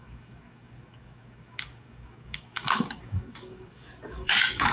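Scattered sharp clicks from the trigger of a long-nosed butane utility lighter, the loudest two near the end.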